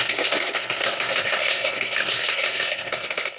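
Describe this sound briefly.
Wire balloon whisk beating an egg-yolk batter in a plastic mixing bowl.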